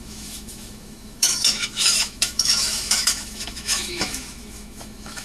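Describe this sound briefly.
Slotted metal spatula scraping and clinking against a stainless steel skillet as a folded quesadilla is turned over.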